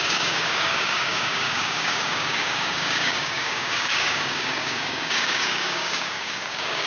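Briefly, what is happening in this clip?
Steady street traffic noise, with vehicles passing and swelling past, and a few short clicks and knocks.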